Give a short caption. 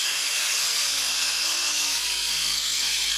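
Cordless circular saw cutting a 45-degree angle through a wooden deck rail board. A few light clicks and knocks come first.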